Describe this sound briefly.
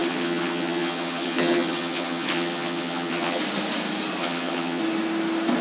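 Rear-loader garbage truck working at the curb.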